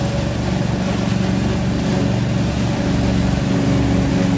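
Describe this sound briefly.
Truck-mounted leaf vacuum running steadily with an engine hum, its wide hose sucking up dry leaves.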